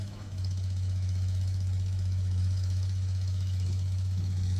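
Steady low hum of a running engine, idling without change.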